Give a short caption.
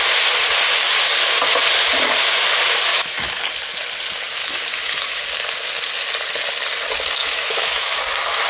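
Meat frying and sizzling in a metal pot over a wood fire, stirred with a stick.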